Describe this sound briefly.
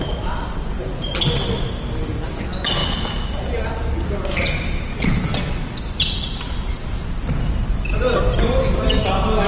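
Badminton play echoing in a large sports hall: sharp cracks of rackets hitting the shuttlecock, footfalls, and short high squeaks of court shoes on the wooden floor, with voices of players in the background.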